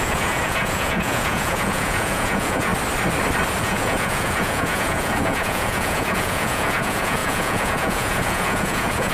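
Large ensemble of chenda drums beaten with sticks, a loud, dense and steady drumming that never pauses.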